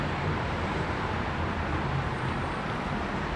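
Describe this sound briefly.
Steady wash of city road traffic, many cars passing on the streets below.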